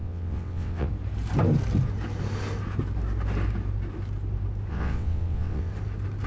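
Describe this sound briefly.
Plastic clothes pegs being clipped one by one onto the glued kerfed lining at the rim of an oud bowl: faint clicks and handling over a steady low hum.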